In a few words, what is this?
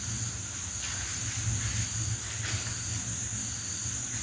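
plastic bag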